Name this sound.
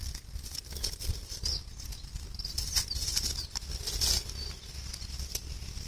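rabbit chewing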